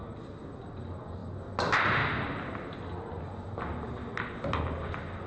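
Pool break shot: a loud crack as the cue ball smashes into the racked balls about one and a half seconds in, with a brief clatter as the rack scatters. Several lighter clicks follow as the balls knock into each other and the cushions.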